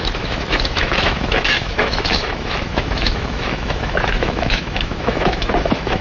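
Footsteps and horses' hooves shuffling on packed dirt: irregular soft scuffs and light knocks, with no steady rhythm.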